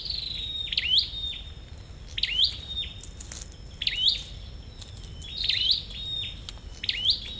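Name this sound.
flowerpecker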